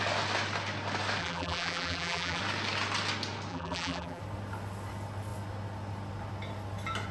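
Air fryer basket and food being handled, with loud clattering and scraping for about four seconds. It then turns quieter, with a steady low hum and a few light clinks of a metal spatula against a frying pan, the clearest near the end.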